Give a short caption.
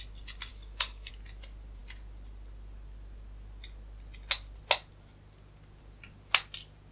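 Small plastic clicks and taps from handling an opened LED projector's wiring and connectors.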